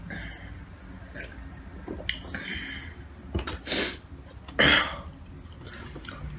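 Mouth and breath sounds of a person eating close to the microphone: faint ticks of chewing, then two short loud breath-like bursts about three and a half and five seconds in, the second the loudest.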